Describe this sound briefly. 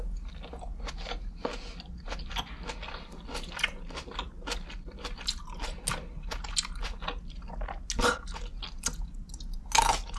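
Close-miked eating of green grapes: bites and chewing.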